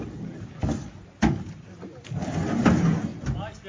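Furniture being loaded onto a truck bed: a few separate knocks and thumps of wood and metal being pushed and set down, with faint voices in between.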